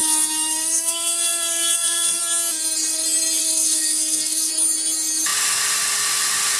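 Handheld rotary tool spinning at a steady high whine as its small grinding stone grinds down the metal of an airsoft gearbox shell. About five and a half seconds in it gives way abruptly to a drill bit boring through the shell, a harsher, hissier running with a different steady pitch.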